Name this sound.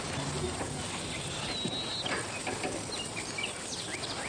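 outdoor ambience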